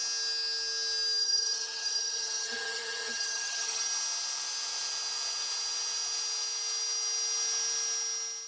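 X-Carve CNC router spindle with a downcut fishtail bit cutting plywood on a profile cut, stepping down about 50 thousandths per pass: a steady high whine with the hiss of the cut. It cuts off suddenly about eight and a half seconds in.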